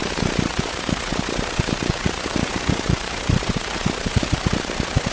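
Irregular low pops and crackle, several a second, over a steady hiss: the audio track of a laserdisc damaged by laser rot, where the oxidised aluminium layer corrupts playback.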